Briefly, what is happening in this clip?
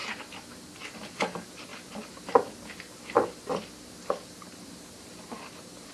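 Coleslaw of shredded cabbage and carrot in a creamy dressing being tossed in a glass bowl with two salad utensils.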